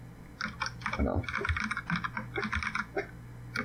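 Computer keyboard typing in quick runs of keystrokes, starting about half a second in and stopping just before the end.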